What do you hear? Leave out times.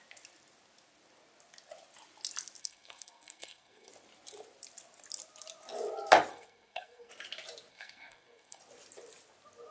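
Hatchet blows splitting kindling sticks.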